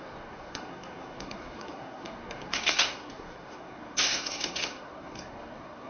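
Rustling and crackling from hands handling a piping bag over a tray lined with baking paper, in two short bursts of clicks about two and a half seconds in and again a second and a half later.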